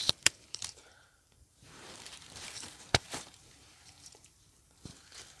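Footsteps rustling and crunching through dry fallen leaves and twigs, with a few sharp snaps and clicks, the loudest snap a little past the middle.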